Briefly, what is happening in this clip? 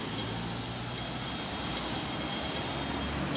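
Loud road traffic on a busy city street, with the low, steady drone of a double-decker bus engine running close by.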